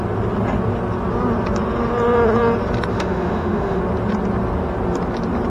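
Honeybees buzzing around a hive in a steady drone. About halfway through, one bee passes close, louder, its pitch bending up and down.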